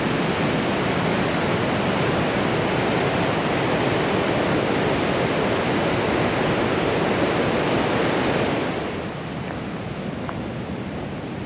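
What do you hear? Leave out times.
A powerful mountain waterfall, white water cascading over boulders, makes a steady, dense rushing.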